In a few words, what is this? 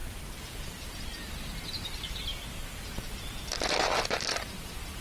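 outdoor ambience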